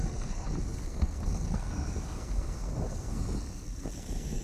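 Mountain bike descending a dry dirt trail: wind buffeting the microphone over a steady low rumble of tyres and frame, with scattered knocks and rattles from the bike.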